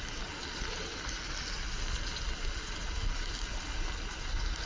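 Zucchini sizzling in a frying pan over a lit mangal: a steady hiss with faint small crackles.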